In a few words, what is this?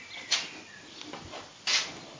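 bird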